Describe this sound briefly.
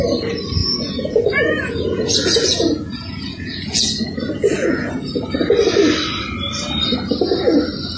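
Fantail pigeons cooing again and again.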